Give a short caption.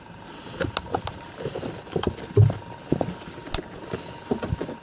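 Two kittens scuffling in and around a felt boot on a carpet: scattered sharp clicks and knocks with soft scrabbling and an occasional dull thump.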